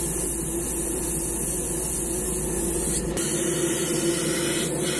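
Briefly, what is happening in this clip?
Airbrush spraying paint in light passes with a steady hiss, over the steady hum of a spray booth's fan.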